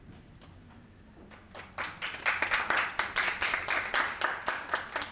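Audience applauding, starting about two seconds in and stopping near the end.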